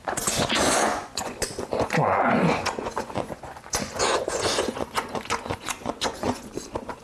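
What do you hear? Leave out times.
A person slurping Neoguri ramyun noodles in several long, noisy pulls, with rapid wet chewing clicks between them, close to the microphone.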